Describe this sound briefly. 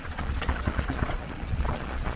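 Mountain bike riding fast down a dirt singletrack: a steady rumble of wind on the microphone and tyres on the trail, with frequent short knocks and rattles from the bike over bumps.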